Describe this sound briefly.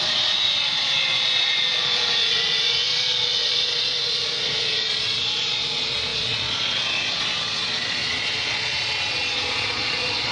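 Angle grinder with a cutting disc running steadily as it cuts through the steel shell of a rotary compressor: a steady whine over a harsh grinding hiss.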